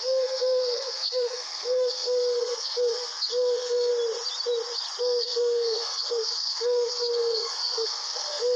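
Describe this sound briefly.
Eurasian collared dove cooing.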